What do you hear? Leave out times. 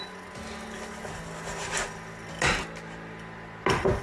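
Kitchen utensil knocking and clicking against a frying pan while a cooking pancake is checked: a handful of short sharp knocks.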